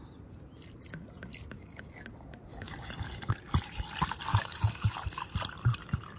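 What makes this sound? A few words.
pouring liquid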